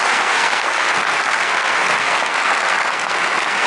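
A large seated audience in a full hall applauding steadily, a dense sustained patter of many hands clapping.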